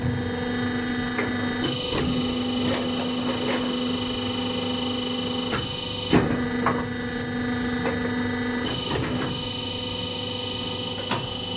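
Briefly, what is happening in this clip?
Copper motor-stator recycling machine running.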